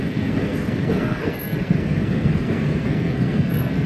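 Running noise of an electric commuter train in motion, heard from inside the carriage: a steady low rumble of the train rolling along the track.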